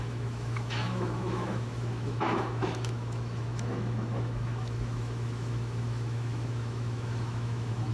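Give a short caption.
A person eating chicken wings close to the microphone: chewing and mouth sounds with scattered short clicks and smacks.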